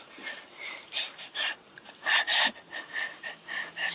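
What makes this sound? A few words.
child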